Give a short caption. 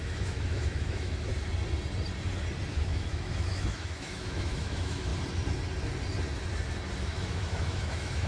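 Freight cars of a long CN freight train rolling past: a steady low rumble of steel wheels on rail, with light clicking as the wheels cross rail joints.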